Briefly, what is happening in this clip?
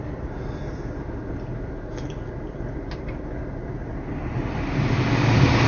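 A Jaguar's climate-control blower fan being stepped up to full speed. Under a steady low hum.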